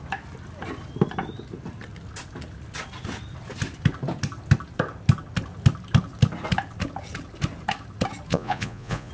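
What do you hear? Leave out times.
Wooden pestle pounding garlic cloves in a wooden mortar.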